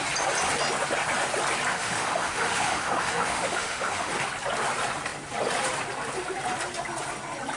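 Footsteps wading through shallow floodwater: an uneven run of splashes and sloshes.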